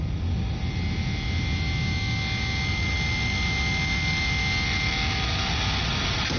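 Cinematic sound-design drone under the end titles: a steady low rumble with a few thin held tones above it, ending in a sudden hit with a deep boom near the end.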